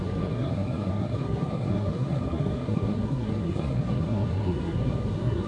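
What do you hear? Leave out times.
Jet airliner cabin noise heard from a window seat during descent on landing approach: the steady roar of the engines and airflow, with a faint steady whine above it.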